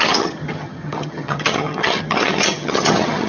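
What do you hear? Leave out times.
Metal door latch mechanism being handled by hand: irregular metallic clicks and knocks as the toothed latch plate and bracket are worked.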